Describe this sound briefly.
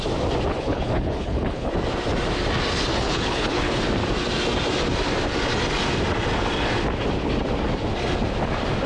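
Passenger train running along the track: a steady rumble of the rail cars in motion.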